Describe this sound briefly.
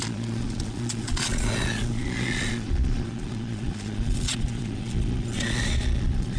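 Light clicks and metallic rattles of a galvanized wire-mesh minnow trap being handled and pulled apart, with rubbing and handling rumble, over a steady low hum.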